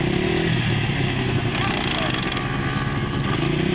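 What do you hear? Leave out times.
A quad bike (ATV) engine running as it rides across sand, its note rising and falling with the throttle. Around the three-quarter mark the pitch sweeps down as it passes close by.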